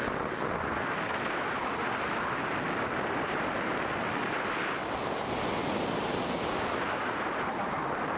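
Airflow rushing over the microphone of a camera mounted on a hang glider in flight: a steady, loud wind noise.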